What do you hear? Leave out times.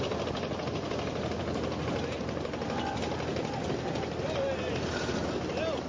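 Military vehicles driving along a dirt track: a WWII jeep's engine with more vehicles following.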